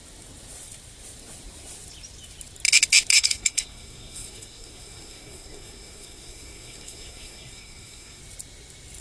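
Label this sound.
cicada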